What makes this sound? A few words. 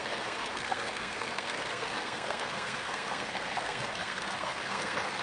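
stream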